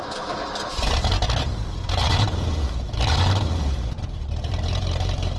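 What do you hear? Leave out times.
An old Ford flatbed truck's engine being started.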